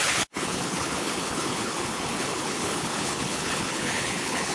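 Water rushing at high speed through a breach in a canal embankment, a steady, even rushing noise. The sound cuts out for an instant about half a second in.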